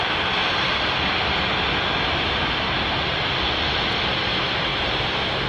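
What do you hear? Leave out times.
Embraer 195's twin turbofan engines at take-off thrust.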